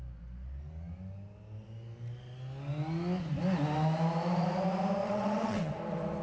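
Kawasaki Z1000's inline-four engine through Toce three-port aftermarket exhausts, revving as the motorcycle rides up a brick underpass toward the microphone, echoing off the walls. The engine note climbs, dips briefly about three and a half seconds in, climbs again and then falls away near the end.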